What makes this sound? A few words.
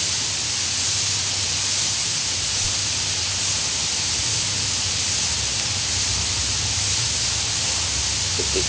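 recording noise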